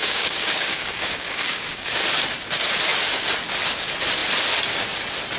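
Plastic bag wrapping crinkling and rustling in uneven bursts as hands unwrap it and feel the item inside.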